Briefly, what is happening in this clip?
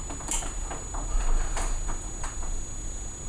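A man breathing out hard while flexing through bodybuilding poses.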